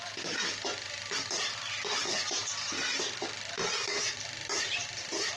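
A utensil scraping and knocking against a steel bowl as boiled rice is scooped and spread over the chicken in a steel pot, in irregular strokes about once or twice a second. This is the layering of rice for a biryani before it goes on dum.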